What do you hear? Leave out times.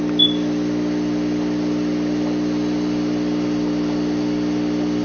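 A steady low hum made of several steady tones over a faint hiss, unchanged throughout.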